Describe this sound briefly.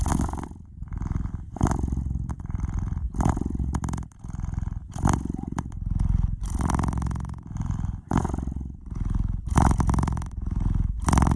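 Domestic cat purring steadily.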